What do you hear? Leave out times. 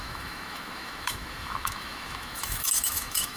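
Small wood fire crackling, with irregular sharp pops and quick clusters of little snaps over a faint steady hiss.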